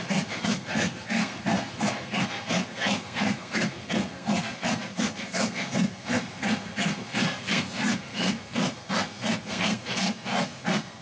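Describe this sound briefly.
Industrial tank steam locomotive hauling a goods train of hopper wagons.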